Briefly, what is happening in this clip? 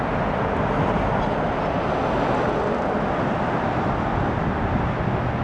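Steady jet-engine noise from a Boeing 787-10 Dreamliner climbing overhead shortly after takeoff.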